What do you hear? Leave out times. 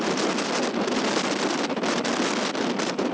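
Strong wind buffeting the microphone: a loud, steady rush of noise broken by irregular gusts.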